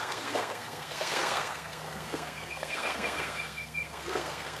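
Small waves washing on a beach, swelling and fading every second or so, under a steady low hum. About halfway through comes a quick run of short, even high notes at one pitch.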